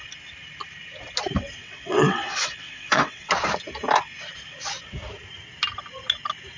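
Scattered metallic clinks and knocks of hand tools and parts on the valve train of a Hyundai H100's D4BB diesel cylinder head, around the rocker arms; the loudest is a sharp knock about three seconds in.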